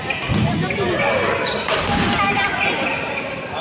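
Badminton doubles rally: a racket strikes the shuttlecock with one sharp crack just before two seconds in, amid thudding footfalls of players on the court. Voices echo in the hall throughout.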